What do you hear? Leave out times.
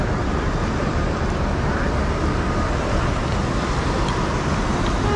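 Steady wind rush on the microphone of a moving electric scooter, heaviest in the low end, over the noise of city street traffic.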